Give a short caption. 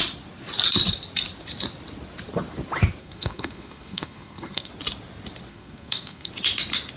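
Handcuffs being handled and clicked shut around a plush toy snake: scattered metallic clicks and ratcheting, with soft fabric rustling of the plush against the couch.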